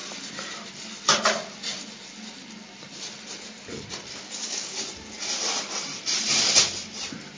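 Thin plastic bag rustling and crinkling in faint, intermittent bursts as it is handled and opened.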